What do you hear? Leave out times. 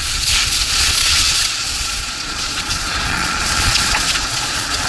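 Skis hissing and scraping across packed, chopped-up snow in a run of linked turns, the hiss swelling with each turn. Wind buffets the microphone throughout.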